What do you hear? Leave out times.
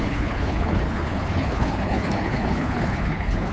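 City street traffic: cars and other vehicles passing in a steady wash of engine and tyre noise.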